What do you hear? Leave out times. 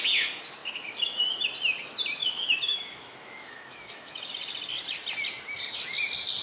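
Small songbirds chirping and trilling in quick, high runs over a faint steady hiss, coming in several busy spells with quieter gaps between.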